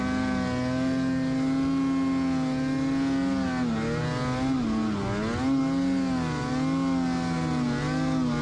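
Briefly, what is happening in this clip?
Snowmobile engine running hard through deep powder, its pitch dipping and climbing as the throttle is worked.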